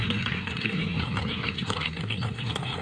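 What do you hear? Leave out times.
Liquid pouring in a steady stream from a plastic bottle into a metal bucket already partly full, splashing and bubbling into the pool. This is the soaking water being drained off bait that has soaked for an hour.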